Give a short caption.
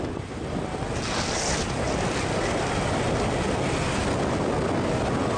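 Wind buffeting the microphone over the road and engine noise of a moving motorcycle.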